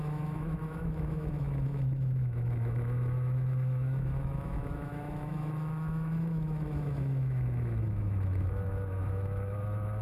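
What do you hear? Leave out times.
Racing kart's two-stroke engine heard onboard at full throttle, its pitch dropping several times as the kart brakes into corners and climbing again as it accelerates out.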